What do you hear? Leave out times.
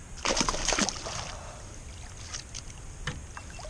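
Water splashing as a hooked gar is scooped into a landing net beside a kayak.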